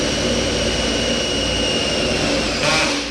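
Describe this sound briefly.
Makita 18V cordless drill-driver running a self-tapping screw through expanded steel mesh into the steel frame, its motor giving a steady high whine.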